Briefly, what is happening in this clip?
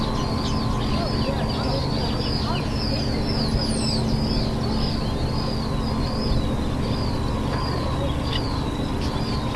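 A bird chirps in a long, quick series of repeated down-slurred notes over a steady low rumble and hum.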